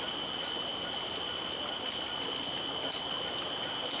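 Steady insect chorus, an even high-pitched drone at two pitches, with a few faint clicks about two, three and four seconds in.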